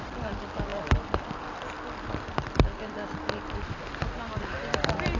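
Indistinct chatter of a group of people, with scattered sharp taps and knocks.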